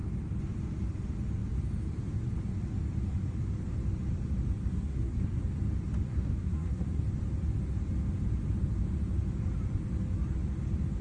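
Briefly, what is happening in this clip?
Steady low rumble of a Boeing 777-300's engines and airflow heard inside the cabin during descent, with a faint steady hum.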